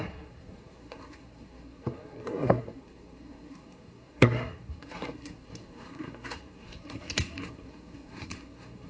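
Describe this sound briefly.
Meat cleaver chopping cooked chicken on a stack of plates on a kitchen counter.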